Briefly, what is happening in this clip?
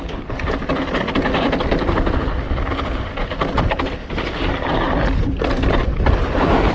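Hardtail mountain bike riding down a loose dirt trail: tyres crunching over dirt and small stones, and the bike rattling with many quick clicks and knocks.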